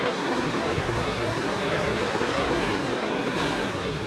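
Sea surf breaking and washing up the beach, a steady rush that swells and then eases a little near the end.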